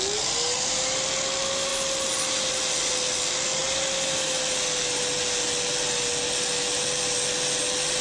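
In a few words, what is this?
angle grinder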